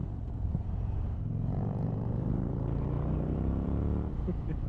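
Indian Chief's V-twin engine, breathing through a Jekill and Hyde exhaust, pulling hard as the motorcycle accelerates. Its pitch climbs steadily from about one and a half seconds in, then falls away abruptly a little after four seconds, under a constant low rumble.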